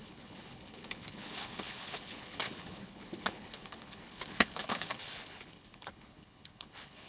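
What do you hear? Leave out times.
Knife carving a spit-roasted rabbit on a wooden board: scattered clicks and taps of the blade against the meat, bone and wood.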